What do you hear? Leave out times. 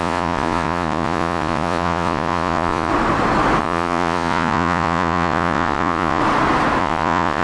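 Road traffic passing a tram that stands at a stop, heard from inside the car: a steady wash of cars going by.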